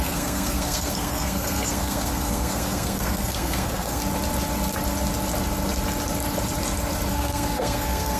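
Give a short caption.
Breaded pork chops deep-frying in hot oil in an electric deep fryer: a steady sizzle with fine crackles, over a faint steady low hum.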